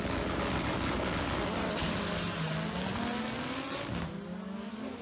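Drag-race car engines running loudly at the start line of a drag strip, with one engine's pitch dipping and then climbing again.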